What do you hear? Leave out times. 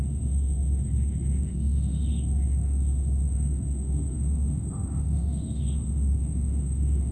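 Outdoor ambience with a steady low hum and a thin, steady high-pitched whine.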